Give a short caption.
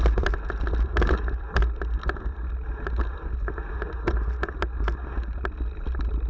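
Mountain bike clattering and rattling over a rocky trail, with irregular sharp knocks and jolts. Under it runs a heavy low rumble of wind and vibration on the action camera's microphone.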